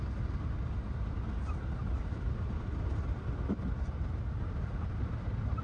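Running noise of a 223 series 2000 electric multiple unit heard from inside the driver's cab: a steady, dense low rumble of wheels on rails.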